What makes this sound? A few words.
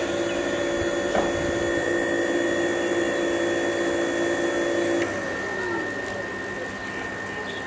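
hum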